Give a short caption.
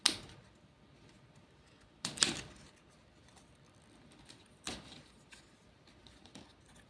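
Stiff sticker sheet and card being handled as sticker pieces are peeled off the backing.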